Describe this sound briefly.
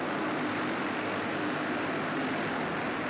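A pack of racing go-kart engines running hard around the track, swelling and fading as the karts pass.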